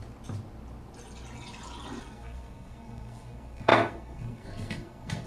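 A few small clicks and knocks, with a soft hiss about one and a half seconds in and one louder sharp click about three and a half seconds in.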